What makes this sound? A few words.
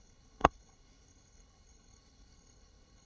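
insects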